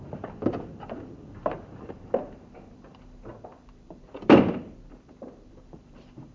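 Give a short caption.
A run of small knocks and clicks of things being handled.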